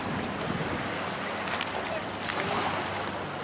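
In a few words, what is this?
ocean waves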